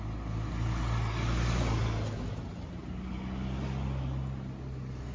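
Motor traffic passing on a road: engine and tyre noise swells to a peak about one and a half seconds in and fades, then a second vehicle comes by around three and a half seconds in.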